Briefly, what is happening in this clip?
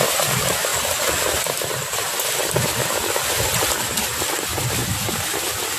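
Muddy floodwater rushing and churning over the ground, a steady rushing noise.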